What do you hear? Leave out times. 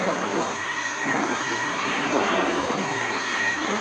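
Firefighting hose nozzles spraying water onto a burning fuel fire: a loud, continuous rushing roar that swells and dips irregularly, with a faint, high, steady whine through most of it.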